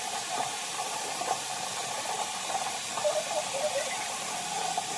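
Bathroom tap running steadily, an even hiss of water.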